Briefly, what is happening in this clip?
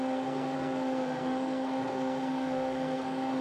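High-speed countertop blender running steadily, a loud even whirring hum, blending a watery soup base of water, arrowroot and seasonings.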